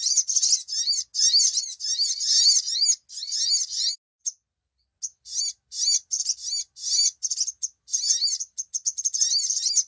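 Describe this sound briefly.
Olive-backed sunbird (sogok ontong) calling: rapid, high chirps packed into long runs.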